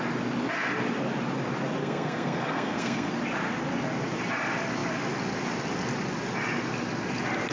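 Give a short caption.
Steady low room hum with scattered short knocks.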